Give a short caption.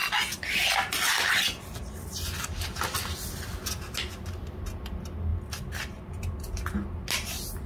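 A sheet of paper being folded by hand: irregular rustling and sliding.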